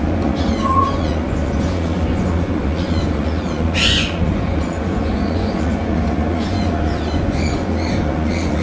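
Steady machine hum in an incubator room, with faint bird chirps here and there and one louder, short bird squawk about halfway through.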